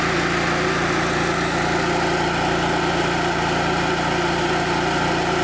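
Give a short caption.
Engine-driven firefighting ventilation fan (positive-pressure blower) running steadily: a constant engine hum under the rush of the fan's air.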